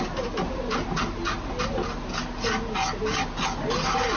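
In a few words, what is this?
scraping utensil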